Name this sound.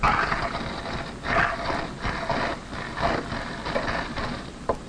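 ice water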